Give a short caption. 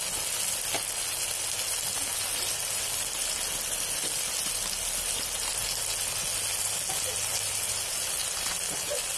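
Chopped onions and tomatoes sizzling in oil in a metal kadai, with a steel spoon stirring and knocking against the pan a few times.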